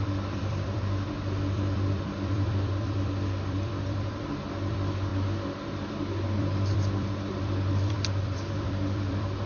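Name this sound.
hum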